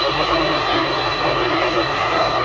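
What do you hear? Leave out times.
Boeing 747's four jet engines running at taxi power as the jumbo jet taxis past close by.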